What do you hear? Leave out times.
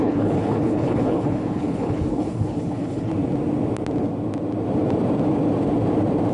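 Steady in-flight cabin drone of an airliner.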